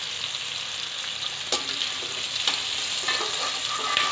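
Onion, capsicum and tomato pieces sizzling steadily in hot oil in a stainless-steel kadai, with a few clinks and scrapes of a metal slotted spoon as the vegetables are scooped out.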